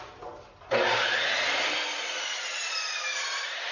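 Miter saw cutting through a wooden board: the motor's whine rises briefly, then sinks slowly as the blade works through the wood, and cuts off suddenly near the end.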